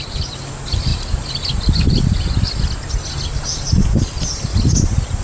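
A large flock of small birds calling all at once: a constant chatter of many short, high chirps. Low rumbling gusts, the loudest sounds, come and go over it.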